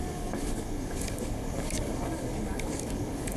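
Footsteps of someone walking on pavement, making light, irregular clicks, with a faint low background rumble of street noise.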